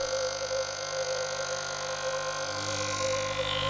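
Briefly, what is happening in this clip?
Electric hair clippers buzzing steadily as they cut through long hair.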